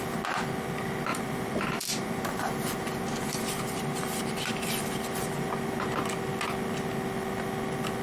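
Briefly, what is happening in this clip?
A small screwdriver unscrewing the screws of a clear acrylic case: sparse clicks and taps of metal on metal and plastic.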